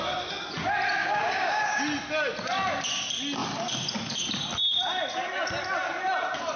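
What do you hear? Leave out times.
Basketball game sound in a gymnasium: the ball bouncing on the hardwood court amid many short impacts, with players' voices calling out, all echoing in the large hall.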